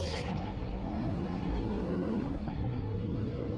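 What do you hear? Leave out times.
Go-kart engine heard from on board while lapping, its pitch rising and falling as it accelerates and lifts, with a few sharp knocks.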